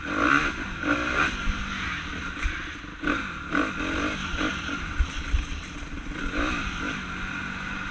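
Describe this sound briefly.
2016 Honda CRF250R's single-cylinder four-stroke engine revving up and down again and again as the dirt bike is ridden along a trail, with knocks and clatter from the bike over bumps.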